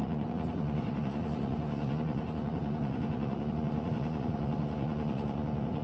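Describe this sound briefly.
Interior sound of a Grandbird Sunshine coach's 425 PS inline-six VGT turbodiesel (Powertec, Euro 4) cruising on the highway: a steady engine drone under tyre and road noise.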